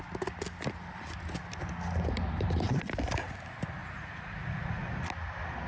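Phone handling noise on the microphone: scattered clicks and rubbing over a steady low rumble, with one sharp click about five seconds in.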